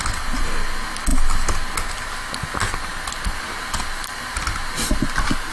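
Typing on a computer keyboard: irregular keystrokes, with one louder knock about a second in.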